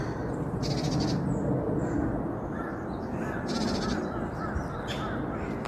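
Woodland birds calling: one bird gives a quick run of short rising-and-falling whistled notes near the middle, and two brief high trills come about a second in and near four seconds in, over a steady rustle.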